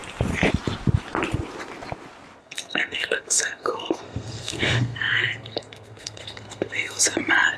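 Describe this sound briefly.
Close-mic whispering with wet mouth clicks, mixed with the crackle and rub of black gloves moving right at the microphone.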